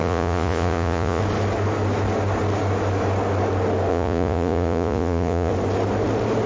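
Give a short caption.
Small aircraft's engines running with a steady low drone, heard from inside the cockpit as the plane rolls along the runway after landing.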